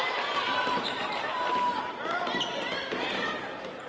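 Live basketball game sound on a hardwood court: the ball dribbling and sneakers squeaking, with voices on and around the court.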